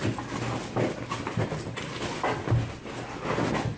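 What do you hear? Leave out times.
Rummaging in a nylon tool bag and pulling out a plastic-wrapped power tool: crinkling plastic and a few sharp clicks and knocks. A few short, low hums come in between.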